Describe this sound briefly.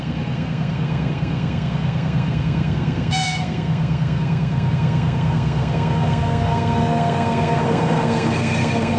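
Twin-section 2TE10U diesel locomotive's 10D100 two-stroke opposed-piston engines running as it hauls a freight train past. The engines grow louder to a peak.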